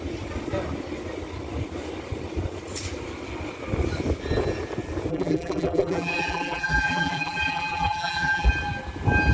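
Hitachi diesel-electric locomotive's horn sounded once, a steady multi-tone blast starting about six seconds in and held for about three and a half seconds, over the low rumble of the idling diesel engine.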